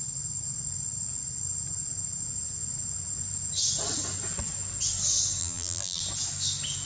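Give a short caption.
Steady, high-pitched drone of insects, one unbroken tone, over a low steady rumble.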